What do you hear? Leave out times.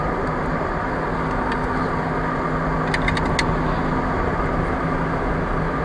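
Steady road and engine noise of a car driving, heard from inside the cabin.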